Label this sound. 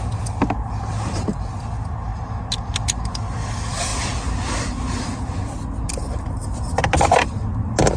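ratchet wrench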